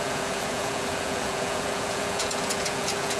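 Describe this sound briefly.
Steady hum of a Boeing 737 Classic flight simulator cockpit during the climb.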